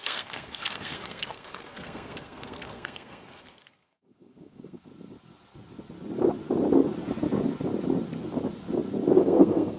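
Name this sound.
wind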